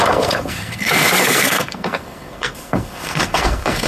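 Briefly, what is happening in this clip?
Plastic interior trim panels of a Hyundai Starex van being pried and pulled off by gloved hands: a run of clicks, knocks and rattles as the clips give.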